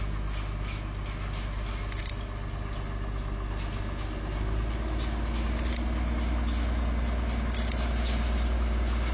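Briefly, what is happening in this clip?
A Darjeeling Himalayan Railway train's engine running steadily.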